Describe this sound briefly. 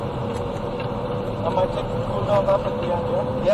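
Mercedes-AMG C63's engine heard from inside the cabin under hard acceleration on track.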